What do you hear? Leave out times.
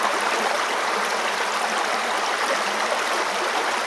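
Waterfall rushing: a steady, even hiss of white water falling over rock, with little low rumble.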